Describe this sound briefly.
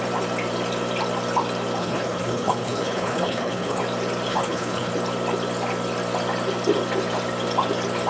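Aquarium water trickling with scattered small bubbling pops, over a steady hum from a running pump.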